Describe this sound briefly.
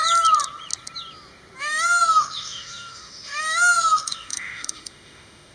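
Birds calling at a waterhole: many small birds chirping and trilling throughout.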